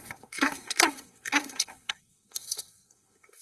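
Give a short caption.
Dry metal clicking from the Mity Kat dozer's gearbox as the drivetrain is turned by hand.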